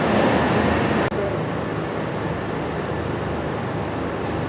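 Steady rushing noise of a restaurant kitchen full of pressure cookers on gas burners. About a second in, the bright hiss cuts off to a duller, quieter background hum.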